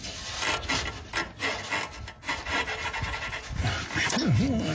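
Rubber coolant hose being twisted and worked off the metal pipe of a Prius exhaust gas heat exchanger, rubbing and scraping, after the hose has broken free from its heat-baked grip. A short wavering squeak comes near the end.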